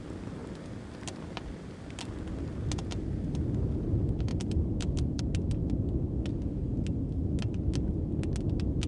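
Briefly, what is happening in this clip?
Wood campfire crackling.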